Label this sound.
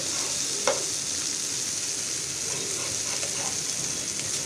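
frying fish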